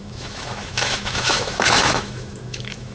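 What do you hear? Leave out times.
Brief rustling and handling of a paper instruction sheet and a plastic kit sprue.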